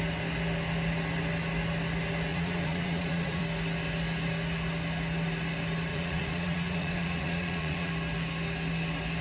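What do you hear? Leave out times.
The twin jet engines of an Airbus A320 running at taxi power as the airliner rolls in to park: a steady rush with a strong low hum and several higher held tones, with no change in pitch.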